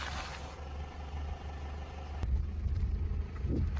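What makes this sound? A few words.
car tyre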